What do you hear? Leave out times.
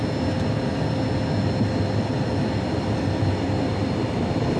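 Cabin noise inside a Cirrus Vision Jet on its landing roll: the rear-mounted Williams FJ33 turbofan and the rumble of the wheels on the runway.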